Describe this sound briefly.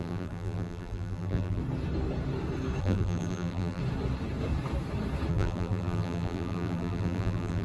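A Volk's Electric Railway car running along its track, heard from on board: a steady rumble, with a couple of sharp clicks late on.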